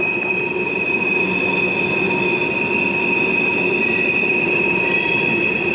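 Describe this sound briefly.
Steel wheels of a long string of coal hopper cars squealing against the rails as the train rolls through a sharp curve: a steady high-pitched squeal over a continuous rumble.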